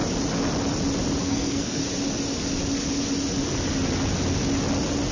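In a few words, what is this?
jet ski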